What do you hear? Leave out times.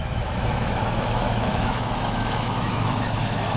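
Sikorsky S-61 Nuri helicopter flying low past, with a steady rapid beat of the main rotor over the rumble of its engines.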